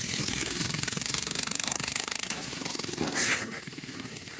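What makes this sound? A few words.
go-kart engine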